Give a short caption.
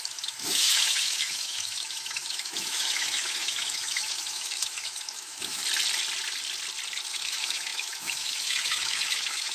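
Raw potato cubes deep-frying in hot oil in an electric deep fryer, a dense sizzle with fine crackling.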